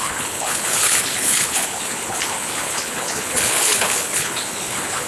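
Metal tongs handling roasting maize cobs on a wire grill over a charcoal fire: a few short scraping, clattering sounds about a second in and again near four seconds.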